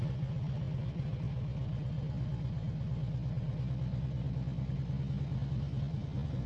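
Harley-Davidson V-twin motorcycle engine running steadily while the bike rides along, heard from the rider's seat.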